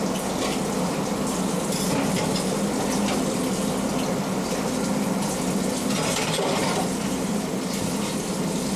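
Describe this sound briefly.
A few sharp clinks and knocks over a steady hiss with a low hum.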